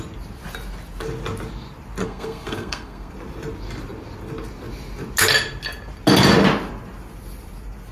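Pipe wrench clicking and scraping on a threaded steel pipe fitting as it is worked loose in short strokes, then two loud metal clanks about five and six seconds in, the second one longer.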